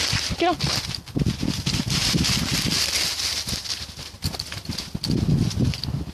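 Footsteps crunching and rustling through woodland undergrowth of brambles, dead bracken and leaf litter, in an uneven walking rhythm, with spaniels pushing through the vegetation.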